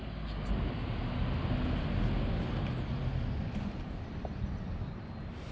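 Road traffic running past on a city street: a steady low rumble with no breaks.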